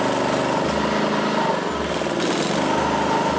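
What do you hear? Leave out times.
WAKITA HPG2300is inverter generator's petrol engine running under load from a heat gun, with the heat gun's blower noise over it. The engine runs slightly unevenly, a light governor hunting that the owner thinks may come from low fuel.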